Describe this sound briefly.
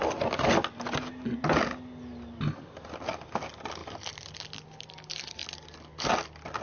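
Clear plastic packaging crinkling and crackling as a diecast model airliner is slid out of its plastic sleeve and moulded tray.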